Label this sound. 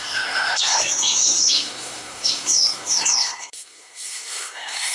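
rooster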